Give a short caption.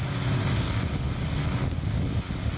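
Diesel engine of a railway ballast regulator running as the machine works along the track.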